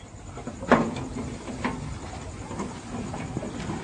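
Handling noise at the mouth of a borewell as PVC casing pipe is fed down: a sharp knock about half a second in, then a few lighter clicks and taps over faint scraping.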